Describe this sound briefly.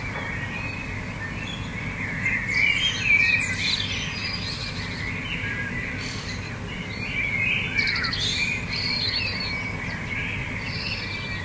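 Dawn chorus: many birds singing and calling at once in short, overlapping phrases, with a steady low hum underneath.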